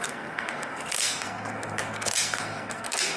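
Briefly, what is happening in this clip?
Kitchen shears snipping through a giant isopod's hard shell and legs.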